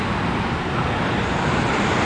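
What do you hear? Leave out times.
Distant vehicle noise.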